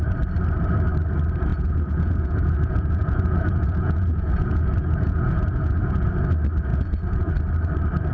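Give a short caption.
Steady wind and road rumble on the microphone of an action camera riding along a bike lane, heavy in the low end and unchanging.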